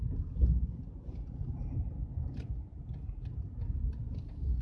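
Low, steady driving rumble inside the cabin of a 2001 Buick Century Custom under way: its 3100 V6 engine and tyre noise from the road, with a few faint clicks.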